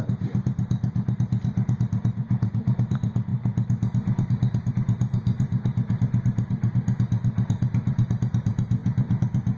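Small 49cc motorized-bicycle engine idling steadily with an even pulsing beat.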